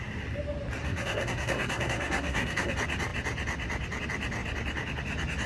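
Stick of sidewalk chalk rubbed rapidly back and forth on rough pavement, a quick run of faint scratchy strokes as an area is coloured in, starting about half a second in.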